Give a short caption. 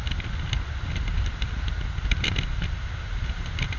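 Wind buffeting the microphone of an open-top 2004 BMW Z4 2.5i driving at speed: a heavy, steady rumble with the car's road and engine noise under it and scattered small clicks.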